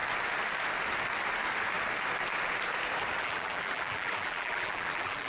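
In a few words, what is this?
audience applause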